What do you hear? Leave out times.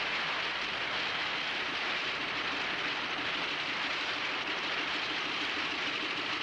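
Loud, steady engine roar with a rushing hiss.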